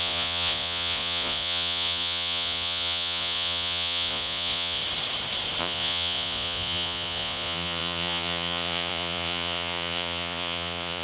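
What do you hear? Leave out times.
Enola Gaye Wire Pull smoke grenade burning, a loud, steady hiss of smoke jetting out.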